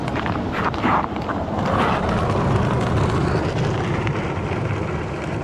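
Heavy wind rumble on the microphone, mixed with the scrape and clatter of loaded ice-fishing sleds being dragged across bare glare ice, with a few sharp knocks about half a second in.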